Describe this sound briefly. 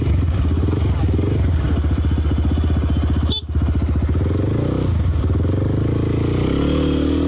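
Hyper X 250 dirt bike's engine running under way.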